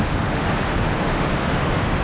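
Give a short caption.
Wind buffeting the microphone over a steady wash of ocean surf, with a couple of brief thumps.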